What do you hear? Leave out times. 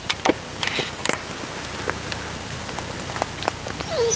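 Footsteps and trekking-pole taps on a trail of dry leaves.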